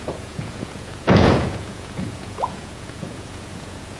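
A door shutting with one heavy thud about a second in, followed by a few faint knocks and a short squeak, over a steady background hiss.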